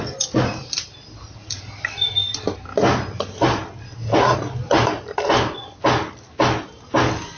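Spoon scraping cooked spinach out of a pan into a pot of beans, in short rasping strokes about twice a second, over a low steady hum.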